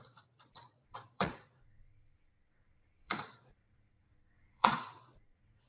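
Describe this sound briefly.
Typing on a computer keyboard.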